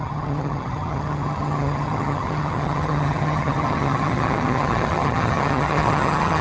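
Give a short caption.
2015 Massey Ferguson 7624's 7.4-litre AGCO Power diesel running as the tractor drives up, growing louder and deeper as it comes close.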